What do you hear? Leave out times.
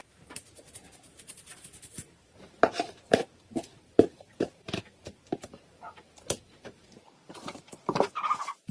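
Hand-made pie dough being prepared.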